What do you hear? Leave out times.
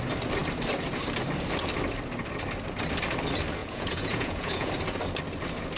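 Off-road rally car driven hard over rough grass, its engine running under the jolting knocks and rattles of the body and suspension.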